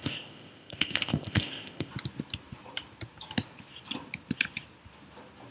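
Computer keyboard typing: a quick flurry of keystrokes about half a second in, then scattered single key clicks that thin out near the end.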